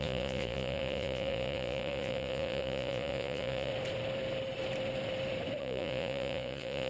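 Belt-driven sawmill powered by a John Deere 830 tractor, running steadily while the log is set: an even mechanical noise with a held hum that drops out near the end.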